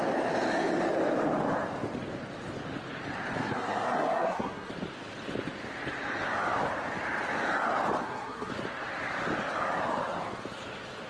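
Road vehicles passing one after another, heard from a moving bicycle, each rising and fading with a bending pitch. Wind noise sits on the microphone underneath, and short sharp clicks come now and then.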